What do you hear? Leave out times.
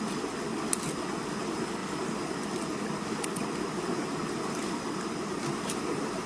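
Steady rush of a flowing river over rocks, with a few scattered small clicks.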